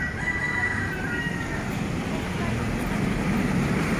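A rooster crows once, for about a second and a half, over the steady background noise of street traffic.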